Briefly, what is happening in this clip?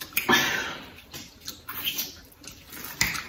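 Eating sounds: chewing and plastic-gloved hands handling seafood-boil food.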